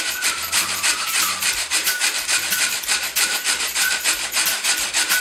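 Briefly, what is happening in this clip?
Raw peeled potato being grated on a stainless steel box grater.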